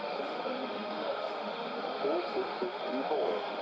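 Weak shortwave AM broadcast from the WHRI station on 12015 kHz, heard through a Sony ICF-2001D receiver's speaker: a steady hiss of static with faint spoken announcement buried in it, the speech clearest in the second half.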